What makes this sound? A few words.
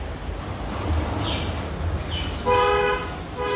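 car horn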